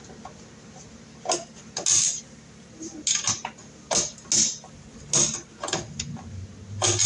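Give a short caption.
Irregular metallic clicks and short scrapes of a hand screwdriver turning screws and of a metal breaker-panel cover being handled.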